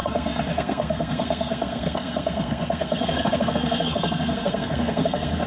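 Electric stand mixer running steadily, its beater churning eggs, sugar and canola oil into a creamy batter in a stainless steel bowl, with a quick regular pulsing from the turning beater. The motor stops right at the end.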